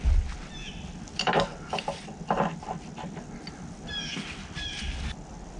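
A few light knocks as the excavator's steel bucket pin is handled. A bird chirps a quick series of short calls about four seconds in.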